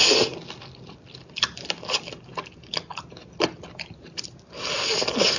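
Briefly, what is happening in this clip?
Langoustine shells crackling and snapping as they are twisted and peeled apart by hand, in bursts of quick clicks, with biting and chewing of the tail meat. The langoustines are not fully thawed, so the meat is hard to pull out of the shell.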